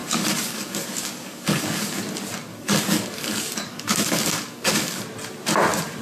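Double Stuf Oreo cookies in a plastic bag being crushed under a marble rolling pin on a granite countertop: sharp cracking crunches and knocks at irregular intervals, about one a second.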